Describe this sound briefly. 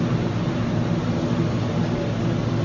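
Salmon fillets frying in butter in a pan on a gas burner, a steady hiss over a steady low hum.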